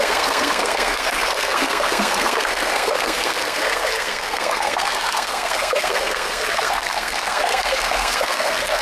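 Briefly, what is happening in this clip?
Shallow stream flowing: a steady, even rush of running water, with a couple of brief sharp ticks.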